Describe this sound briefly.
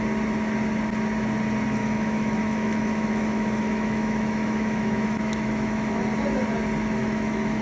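A metal lathe runs with a steady hum as a spiral-flute tap cuts a thread into a 316 stainless steel nut blank in the chuck.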